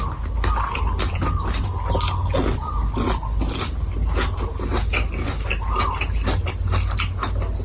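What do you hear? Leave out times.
A person chewing and crunching green papaya salad and raw water morning glory stems, a steady run of sharp crisp crunches with wet chewing between them.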